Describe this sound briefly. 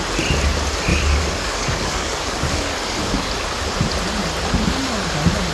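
Steady rushing of a forest stream.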